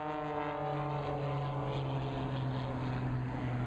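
Aerobatic stunt plane's engine running loud and steady, its note falling in pitch in the first second and then holding level as the plane pulls out of a spiral dive into a low pass.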